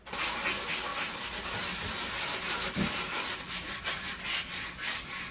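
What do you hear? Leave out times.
Sandpaper on a hand sanding block rubbing over a wooden board in rapid back-and-forth strokes. Two bouts of sanding.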